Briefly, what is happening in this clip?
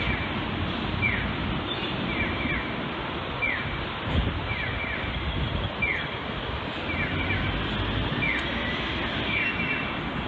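Steady rushing jet noise from a Boeing 787 airliner flying low overhead.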